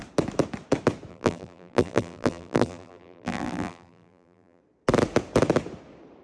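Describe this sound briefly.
Funke Elegant Night 100-shot, 30 mm firework compound cake firing.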